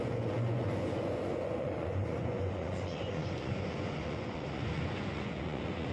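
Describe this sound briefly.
Steady running noise inside a moving commuter train car: a loud, even rumble and rush of the train on the rails.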